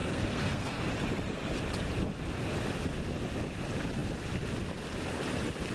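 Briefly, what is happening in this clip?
Wind buffeting the microphone, with a low rumble over the steady wash of surf.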